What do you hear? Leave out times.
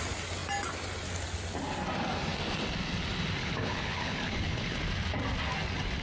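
Beef strips and broccoli sizzling on a Blackstone flat-top griddle: a steady frying hiss, with the sharp scrape and tap of a metal spatula turning the food now and then.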